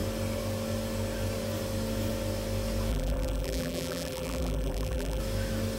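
Steady electrical hum with a faint hiss: mains hum in the room tone, with no other sound standing out.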